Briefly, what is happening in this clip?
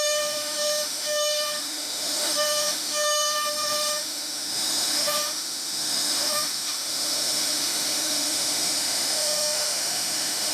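CNC router spindle whining at one steady pitch while its cutter carves relief patterns into a wooden bed panel, with a hiss of the bit cutting wood over it. The loudness pulses gently as the cutter works.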